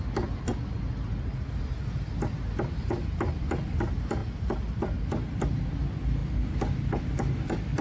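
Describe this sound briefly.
Large knife chopping into a young green coconut.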